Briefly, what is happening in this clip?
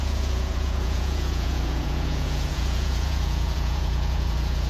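A high-pressure drain jetter's engine running steadily, with the hiss of water spraying from a hose onto a concrete floor, the spray louder at times.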